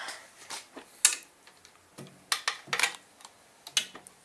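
Ratchet wrench with a 10 mm socket and extension clicking as it backs out an engine-cover bolt: a string of short, sharp, irregular clicks, about two or three a second.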